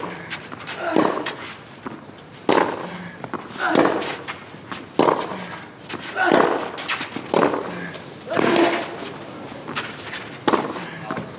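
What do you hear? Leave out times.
Tennis rally on clay.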